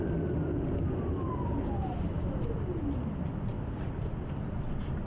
Sound effects > Vehicles
Tram00044820TramArriving
Tram arriving to a nearby stop. Recorded during the winter in an urban environment. Recorded at Tampere, Hervanta. The recording was done using the Rode VideoMic.
tram, transportation, winter, field-recording